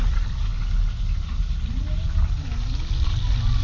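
Whole trout deep-frying in hot oil in a skillet: a steady sizzling hiss, with a low rumble underneath.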